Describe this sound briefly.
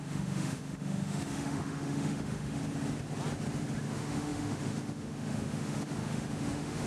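Motorboat engine running steadily at speed while towing, with the rush of the boat's churning wake and wind buffeting the microphone.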